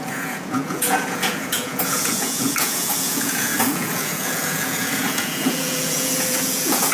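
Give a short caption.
Picasso DVD printers running.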